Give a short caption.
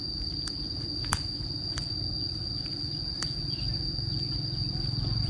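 Insects droning in one steady, unbroken high-pitched tone.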